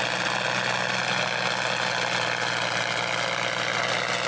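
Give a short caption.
Farm tractor's diesel engine under full load pulling a weighted sled, running loud and steady.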